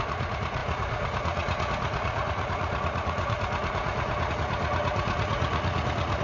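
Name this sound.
tractor engine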